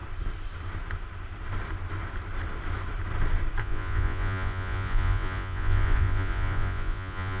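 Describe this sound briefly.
Steady wind rumble on the microphone of an action camera riding on a mountain bike, mixed with the hiss of knobby tyres rolling on asphalt.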